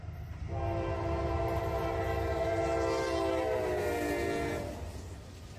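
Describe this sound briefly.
Approaching Norfolk Southern freight train led by GE diesel locomotives: the low rumble of the engines grows steadily louder.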